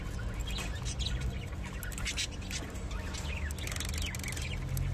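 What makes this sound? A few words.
budgerigar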